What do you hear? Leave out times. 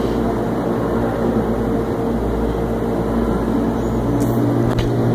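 Steady low mechanical hum, like room ventilation or a fan running.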